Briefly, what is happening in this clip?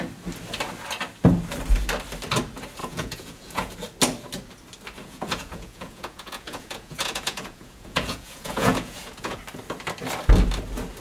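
Dashboard of an Opel Kadett D being stripped by hand: irregular clicks, knocks and rattles of plastic trim, wiring and screwdriver work.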